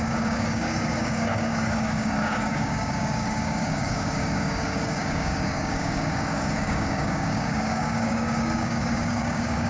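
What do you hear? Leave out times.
Hitachi hydraulic excavator's diesel engine running steadily under load while clearing, its hum stepping up and down in pitch now and then. A few sharp knocks stand out.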